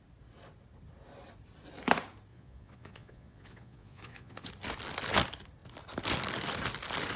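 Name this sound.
plastic bag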